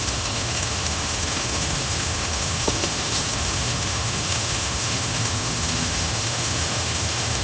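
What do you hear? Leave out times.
Heavy rain pouring down in a steady hiss, splashing on an outdoor table.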